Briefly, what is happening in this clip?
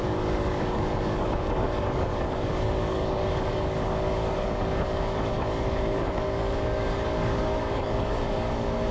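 Yamaha XSR125's 125 cc single-cylinder four-stroke engine running steadily at cruising speed under heavy wind noise.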